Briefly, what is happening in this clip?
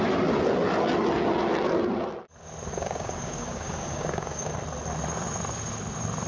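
Aircraft engine noise in three clips joined by sudden cuts. A loud rushing engine noise comes first.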